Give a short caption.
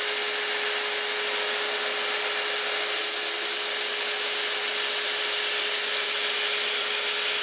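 Slack-belt grinder running steadily, with a constant hum under a steady hiss of the abrasive belt, as the edge of a large Bowie knife is sharpened against the unsupported belt.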